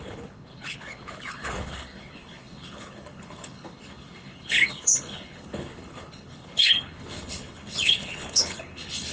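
Budgerigars in a wire-mesh aviary fluttering their wings, with about five short, high chirps that fall in pitch around the middle.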